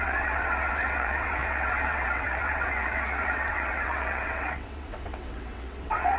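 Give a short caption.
VARA HF modem data signal over an HF radio during a Winlink connection: a dense, hissy band of warbling tones filling the voice passband.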